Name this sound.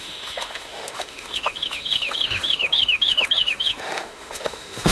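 water splashing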